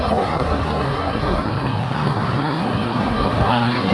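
A moving bus's engine and road noise heard from inside its cabin: a loud, steady rumble.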